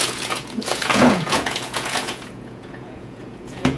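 Rustling and handling of food packaging, with light clicks and crinkles, as the next item is taken out. A short murmur comes about a second in, and a sharp click just before the end.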